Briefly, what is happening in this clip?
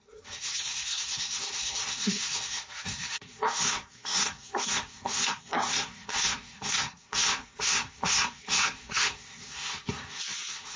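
Steel card scraper pushed across a pine tabletop, shaving the surface. One long stroke.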